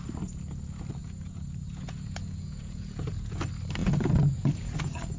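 Scattered taps and rustles from a plastic-mesh fish trap and the fish inside it being handled, with a louder flurry of knocks about three and a half seconds in.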